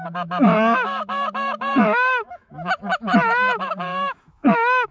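Several goose calls blown hard in rapid, overlapping honks and clucks, imitating Canada geese to bring in a flock.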